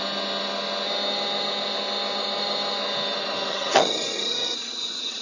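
Electrohydraulic unit of a paving machine running with a steady hum while it lowers the machine from its transport wheels onto its drive tracks. A short clunk comes about three and a half seconds in, and the hum drops away about a second later.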